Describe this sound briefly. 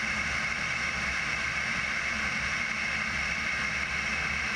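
Turbine engine of a radio-controlled CARF Viper model jet in flight, running with a steady whine and rushing air, heard from a camera on the plane's belly. A low, uneven rumble of wind buffeting on the microphone lies under it.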